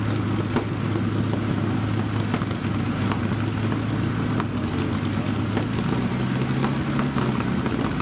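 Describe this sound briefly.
Rolls-Royce Merlin V12 aero engine running on a test stand.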